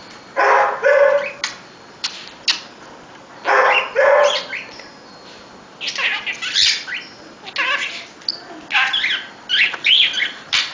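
Male budgerigar chattering: short bursts of scratchy, talk-like warbling mixed with chirps, in quick runs with brief pauses between them.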